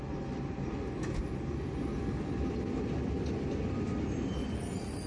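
Passenger train rolling on the rails: a steady low rumble of wheels, with a sharp click about a second in and another near the end.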